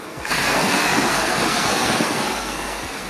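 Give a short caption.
Mediterranean surf breaking on a sandy beach.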